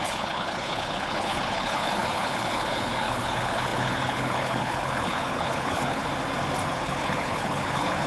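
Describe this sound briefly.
Heavy DAF XF lorry's diesel engine running as it pulls a low-loader slowly along the street.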